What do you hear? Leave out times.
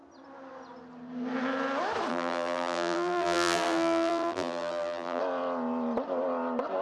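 Porsche 911 GT rally car's flat-six engine revving hard at full throttle, its pitch climbing steeply through each gear and dropping back on shifts and braking.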